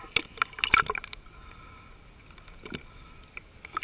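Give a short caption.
Underwater sound of sea water moving and sloshing around a submerged action camera in the waves, with many irregular clicks and knocks.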